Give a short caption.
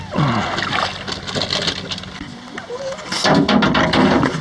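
Clicks and knocks of gear being handled in a small fishing boat.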